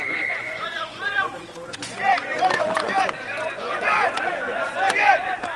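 Rugby players shouting and calling to each other during open play, in many short rising-and-falling cries, with a couple of sharp knocks mid-way.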